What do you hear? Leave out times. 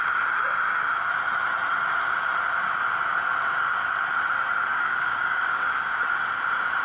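HO scale SDS Models NR Class model locomotive running on the layout track, giving a steady whirring hiss.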